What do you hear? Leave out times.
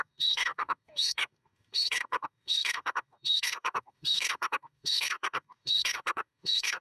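Grey francolin (teetar) calling.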